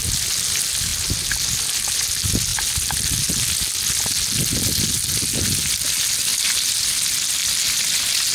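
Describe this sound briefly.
Diced bacon and chopped onion frying in a cast-iron skillet over a campfire: a steady sizzling hiss.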